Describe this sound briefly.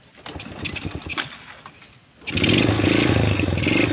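Underbone motorcycle being kick-started: a few knocks from the kick-starter.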